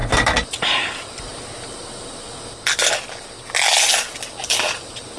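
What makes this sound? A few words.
eating crunch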